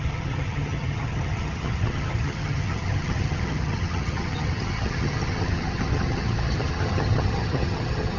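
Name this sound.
bulldozer engine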